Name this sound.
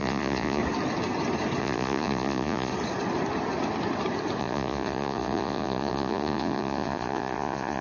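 miniature train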